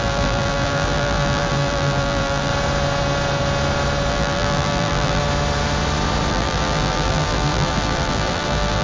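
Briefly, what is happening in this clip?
Brushless electric motor and pusher propeller of an FX-61 Phantom flying wing, heard from the onboard camera in flight.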